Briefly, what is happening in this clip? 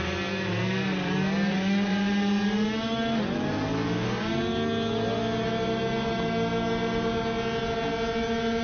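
A 49cc two-stroke scooter engine and several motorcycles accelerate away together, their engine notes rising in pitch.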